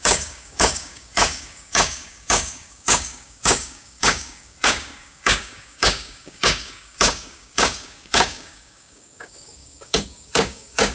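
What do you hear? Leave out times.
Hammer driving nails into bamboo roof slats.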